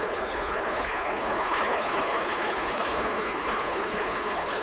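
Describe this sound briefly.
Two DB class 232 'Ludmilla' diesel locomotives working in multiple, hauling a container train.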